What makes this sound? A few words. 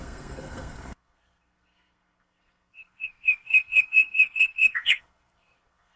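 bird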